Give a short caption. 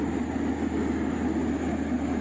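Diesel engines of a Plasser & Theurer track maintenance consist, a PBR-400U-RS ballast regulator with an MTT tamper, running loudly close by as a steady heavy drone.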